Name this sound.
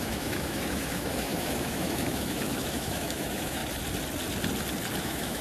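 rushing noise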